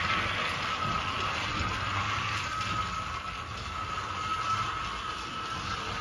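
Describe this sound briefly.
Battery-powered motorized Thomas toy engine running by itself around plastic track: a steady high-pitched motor whine with the rattle of its wheels on the plastic rails.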